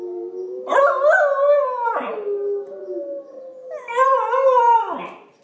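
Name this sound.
dog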